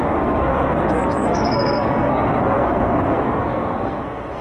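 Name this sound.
freight train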